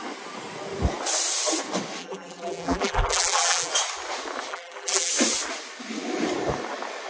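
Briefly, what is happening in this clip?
Mumbai suburban local electric train running, heard from its open doorway.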